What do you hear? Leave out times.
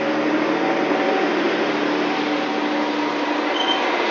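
Passenger train coaches rolling slowly past while being shunted backward by a diesel locomotive: a steady rumble of wheels on rail.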